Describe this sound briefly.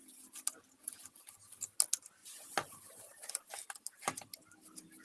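Scattered small metallic clicks and clinks of a spanner working the terminal nuts and washers on an electric water pump motor's connection plate as they are tightened.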